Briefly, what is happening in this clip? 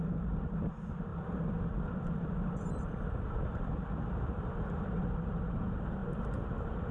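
Steady wind rushing over the microphone of a camera mounted on a racing road bicycle, mixed with road noise from riding at about 25 to 28 mph.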